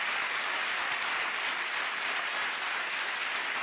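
Audience applauding, a steady dense clapping that eases slightly near the end.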